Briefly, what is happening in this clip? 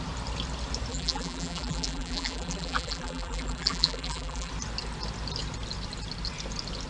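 Small garden rock fountain trickling steadily into its stone pool, faint, with many small splashes and drips through it.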